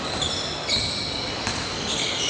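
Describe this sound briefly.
Basketball practice on an indoor court: many short, high sneaker squeaks on the floor, with basketballs bouncing and a few sharp knocks, echoing around a large sports hall.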